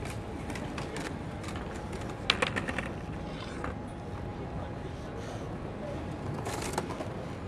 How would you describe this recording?
A group of young skaters try new tricks. Zoom H4n